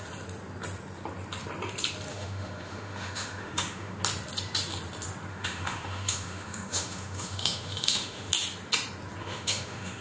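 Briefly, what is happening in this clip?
Wet, smacking eating sounds: chicken adobo being chewed and torn from the bone by hand, with many irregular short clicks and smacks of lips and mouth.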